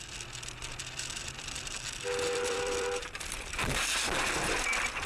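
Road noise from a moving car, then a two-note car horn sounding for about a second, followed shortly after by a loud noisy burst lasting about a second, the loudest sound here.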